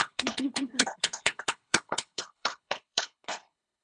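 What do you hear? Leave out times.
Hands clapping in applause.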